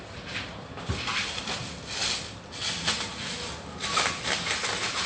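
Soft rustling and handling noises from someone working at a kitchen counter, a string of short scuffs and crinkles that grows busier and louder about three and a half seconds in.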